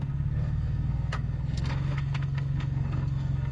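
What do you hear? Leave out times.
Jeep Wrangler JK Unlimited engine running at low revs while the Jeep is hung up on a rock ledge.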